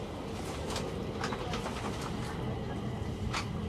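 Stockholm metro train running, heard from inside the passenger car: a steady low rumble with a few sharp clicks and creaks scattered through it.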